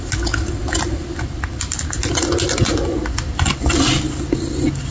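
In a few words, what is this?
plastic toy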